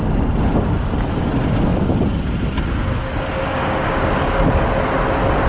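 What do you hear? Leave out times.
Car driving along a road.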